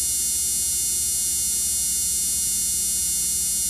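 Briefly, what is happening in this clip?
Steady electrical buzz and hum with hiss, unchanging and with no other sounds.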